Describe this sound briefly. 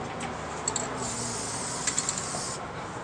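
Aerosol spray paint can spraying in two short hissing bursts onto a canvas.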